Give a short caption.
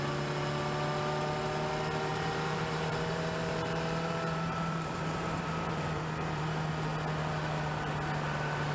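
Open-wheel single-seater race car's engine running hard at racing speed, heard onboard.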